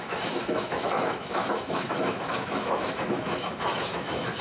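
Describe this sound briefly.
Oakum fibre being worked into a wooden hull seam by fingers and a thin caulking iron: irregular scraping and rustling of the fibre and steel against the planking.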